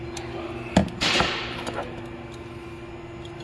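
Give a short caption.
Green plastic JM3 strap-type oil filter wrench working the oil filter.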